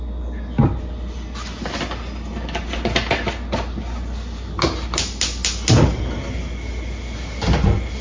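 Gas range burner being lit: the igniter clicks sharply several times in quick succession, about three or four a second, after a single knock about half a second in and a few lighter clicks.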